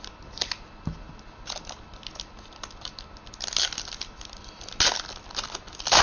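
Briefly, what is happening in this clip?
Trading cards being handled.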